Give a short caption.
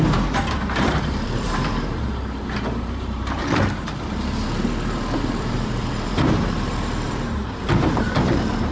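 McNeilus Autoreach Full Eject side-loading garbage truck at work.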